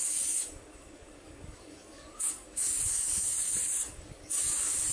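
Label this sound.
airbrush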